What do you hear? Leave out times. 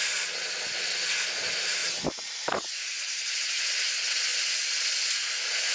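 Hand-held hair dryer with a nozzle attachment blowing, a steady airy hiss over a faint low hum, swelling and easing as it is moved over a round brush in the hair. A few faint clicks from the brush and dryer being handled.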